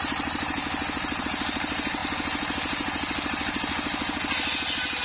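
Single-cylinder stationary diesel engine driving a table circular saw, running with a steady rapid thudding while the blade spins free between cuts. About four and a half seconds in, a higher cutting hiss joins as the blade starts ripping the next plank of waru wood.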